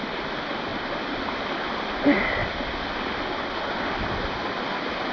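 Steady rush of water from a waterfall pouring into a rock pool, heard from the water's surface, with one brief louder sound about two seconds in.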